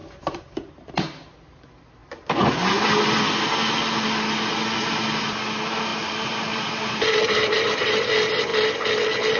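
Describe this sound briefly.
A countertop blender's motor running steadily as it blends a liquid carrot, egg and oil cake batter.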